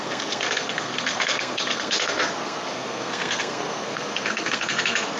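Computer keyboard typing: two faint runs of quick keystrokes about a second apart.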